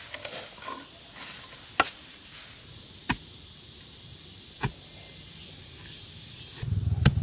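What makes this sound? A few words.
digging tool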